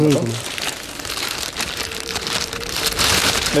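Clear plastic wrapping crinkling and rustling as a packed motorcycle seat is handled, loudest about three seconds in.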